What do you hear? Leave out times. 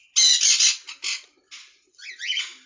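Cockatiel sitting on its eggs, giving a series of harsh, raspy squawks in short bursts.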